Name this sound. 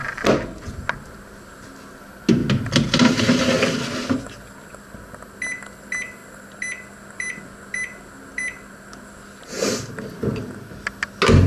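microwave oven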